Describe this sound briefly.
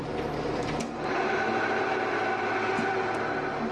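Van Norman milling machine running under power: a steady motor and gear drone.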